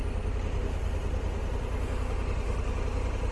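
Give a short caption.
Honda Africa Twin 1100's parallel-twin engine running steadily as the motorcycle rolls along at low speed, with a deep, constant rumble beneath it.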